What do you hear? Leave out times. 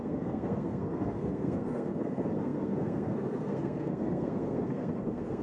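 Running noise of a moving train.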